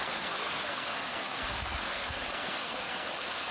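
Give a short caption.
Small waterfall splashing down a mossy rock face: a steady rush of falling water, with short low rumbles now and then.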